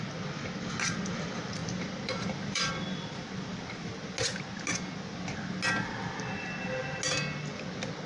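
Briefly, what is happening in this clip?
A metal spoon clinking against the aluminium inner pot of a rice cooker while stirring: about a dozen sharp, irregular clinks with brief ringing.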